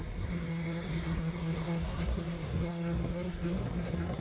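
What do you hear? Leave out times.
DJI Phantom quadcopter's motors and propellers buzzing steadily while it hovers, heard from the camera mounted on the drone itself; the pitch wavers slightly as the motors adjust.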